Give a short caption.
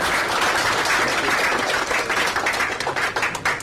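Audience applauding.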